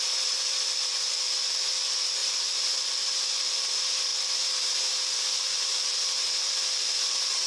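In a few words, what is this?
miter saw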